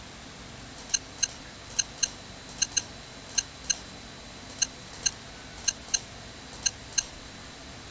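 Computer mouse button clicking: sharp single clicks in pairs about a third of a second apart, roughly one pair a second, starting about a second in.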